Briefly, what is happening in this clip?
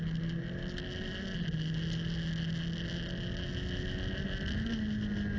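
Formula Enterprises 2 race car's Mazda four-cylinder engine under power on track, heard from onboard, its note stepping up and down with throttle and gear changes and holding level for long stretches, over constant wind and road rush.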